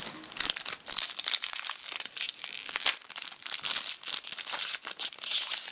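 Foil trading-card booster pack wrapper crinkling and being torn open by hand: a dense run of crackles.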